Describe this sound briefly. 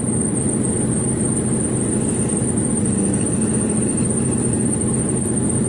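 Steady low mechanical hum inside a lorry cab, with a thin high whine above it.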